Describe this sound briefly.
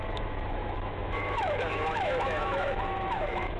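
Fire engine under way, heard from inside its cab: loud steady engine and road noise.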